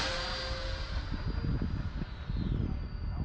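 Freewing L-39 radio-controlled electric ducted-fan jet flying past: a high fan whine that drops in pitch as it goes by, then carries on fainter and steadier. The pilot thinks the fan sounds out of balance.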